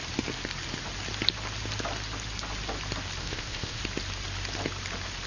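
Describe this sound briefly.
Steady rain with many scattered individual drop hits.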